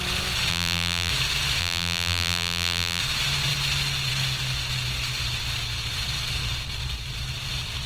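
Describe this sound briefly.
Supercharged Lotus Elise 111R's 1.8-litre Toyota four-cylinder engine accelerating through the gears.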